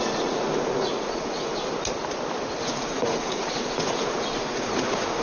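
Steady hiss of a quiet room, with a few light clicks about half a second, two, three and four seconds in, and a short falling chirp near the end.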